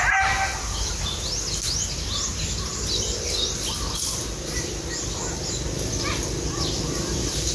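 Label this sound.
animal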